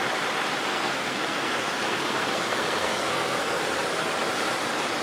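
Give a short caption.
Liebherr R 936 Litronic hydraulic crawler excavator working, its diesel engine and hydraulics running steadily.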